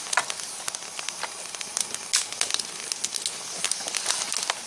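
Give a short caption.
Small fire of dry twigs crackling in a metal brazier, with scattered irregular pops and snaps over a faint hiss.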